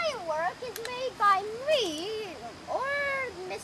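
A child's voice making wordless, high, sliding vocal noises in a string of short squeals, with a longer held one about three seconds in.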